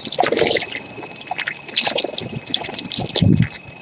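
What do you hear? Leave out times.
House sparrows bathing in shallow water: irregular bursts of splashing as they flap their wings in it, with short chirps between.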